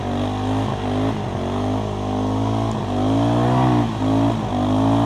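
ATV engine running under load while towing a rider on a rope. Its note rises and falls repeatedly with the throttle.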